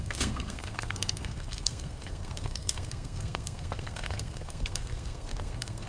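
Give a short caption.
Wood logs burning in a fireplace.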